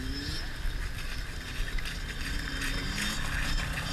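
A 125cc two-stroke dirt bike engine running at low revs, rising briefly at the start and again about three seconds in, under steady wind noise on the microphone. There is a sharp knock about three and a half seconds in.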